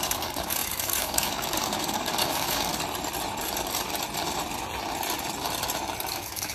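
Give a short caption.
Children's bicycles with training wheels rolling over wet, slushy asphalt.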